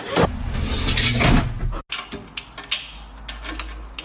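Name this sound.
cage latch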